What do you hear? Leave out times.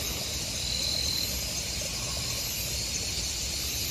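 Steady high-pitched chorus of night insects.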